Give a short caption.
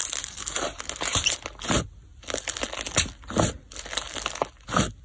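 Bingsu-bead and microbead crunch slime squeezed, poked and kneaded by hand, crackling and popping as the beads and trapped air are pressed.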